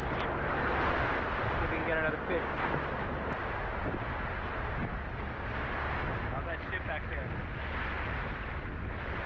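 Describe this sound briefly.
A small boat's outboard motor runs steadily under way while wind buffets the microphone and spray and chop rush past the hull.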